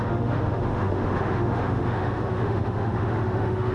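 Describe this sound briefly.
Sport motorcycle engine running at a steady cruise, heard from the bike itself, its note drifting gently up and down with the throttle, with wind noise on the microphone.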